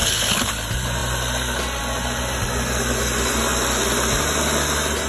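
Cordless drill spinning a paddle mixer in a bucket of wet mortar: a steady motor whir with the churning of the mix, stopping shortly before the end.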